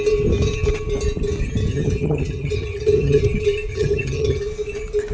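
The bell on a pack yak's neck clanks and rings steadily as the yak walks by, then fades near the end. A low rumble runs underneath.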